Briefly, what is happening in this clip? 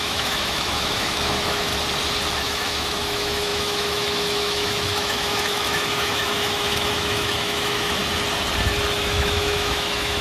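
Heavy rain pouring down.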